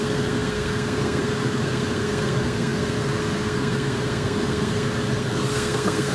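Lenovo G550 laptop's freshly cleaned cooling fan running steadily: an even hum with a steady mid-pitched whine. A few faint clicks near the end.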